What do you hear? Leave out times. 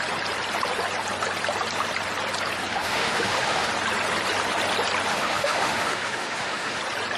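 Steady rush of running stream water, with faint scattered clicks and rustles as a fibrous plant stem is peeled apart by hand.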